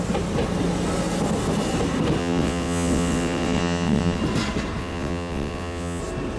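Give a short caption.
Japanese level-crossing alarm ringing steadily.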